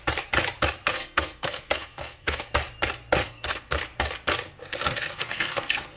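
Egg, sugar and melted butter mixture being beaten by hand in a bowl: quick, rhythmic clinks of the utensil against the bowl, about four to five a second, which blur and stop near the end.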